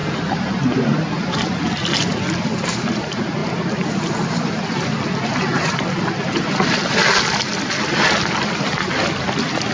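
Steady outdoor background hiss with scattered short rustles and clicks, the loudest cluster of rustling about two-thirds of the way in.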